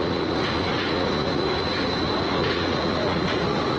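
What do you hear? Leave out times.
Plastic extrusion line running.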